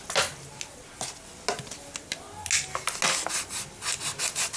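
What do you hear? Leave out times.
Thin plastic water bottle crackling and crinkling as a knife saws through it, in bursts of sharp crackles with a few short pauses.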